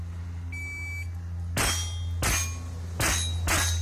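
Shot-timer start beep, then five quick shots from a CBC 7022 .22 semi-automatic rifle, each followed by the ring of a hit steel plate. The beep comes about a second in, and the shots come roughly half a second apart from just under two seconds in.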